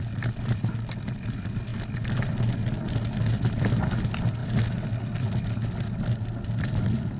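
Steady low rumble of wind buffeting a camera microphone while riding a mountain bike, with many small clicks and rattles from the bike running over a rough trail.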